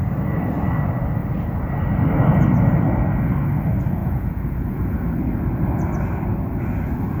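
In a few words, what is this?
background rumble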